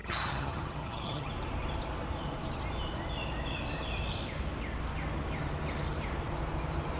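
Birds calling: a scatter of short chirps and quick falling notes over a steady low outdoor rumble.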